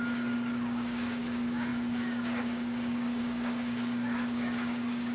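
Steady low electric hum from a kitchen appliance, unchanging in pitch and level.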